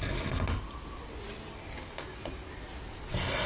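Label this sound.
needle and thread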